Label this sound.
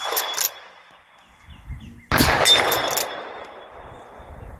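rifle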